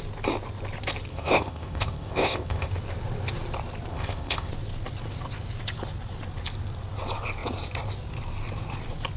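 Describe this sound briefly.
Close-up eating sounds of a person slurping and chewing instant cup ramen noodles.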